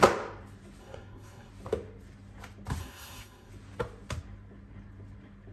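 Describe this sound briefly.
Scattered knocks and taps on a granite countertop as a sheet of brioche dough is lifted, stretched and pressed down by hand.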